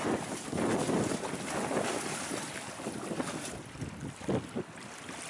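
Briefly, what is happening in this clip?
Strong gusty wind buffeting the microphone in uneven surges, with choppy lake water splashing and lapping.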